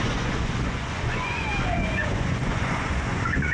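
Sea waves breaking and washing among the rocks of a breakwater, with wind rumbling steadily on the microphone.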